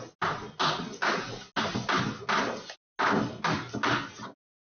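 Chalk tapping and scraping against a blackboard as words are written: a quick run of short, sharp strokes that pauses briefly about three seconds in and stops shortly before the end.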